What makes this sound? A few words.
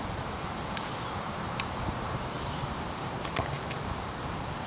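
soccer ball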